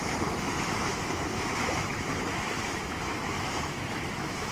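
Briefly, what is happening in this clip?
Bayliner 2655 cabin cruiser running across a river under power.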